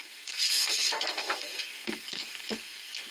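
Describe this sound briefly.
A cardboard gift box being handled and opened.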